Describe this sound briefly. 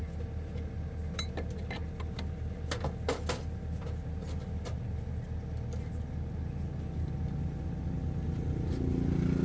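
An engine running steadily in the background, with scattered sharp metallic clinks of hand tools on a steel wheel hub.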